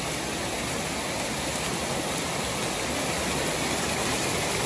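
Shallow stream running over a rock slab in a steady wash of water, with feet splashing as runners wade through it.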